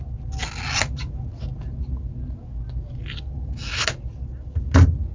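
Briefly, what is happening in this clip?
Scissors cutting through wide satin ribbon.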